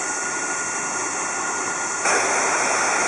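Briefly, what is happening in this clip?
Boeing 747-400's Rolls-Royce RB211 turbofans running steadily at low power as the jet taxis, a continuous whine and rush of jet noise.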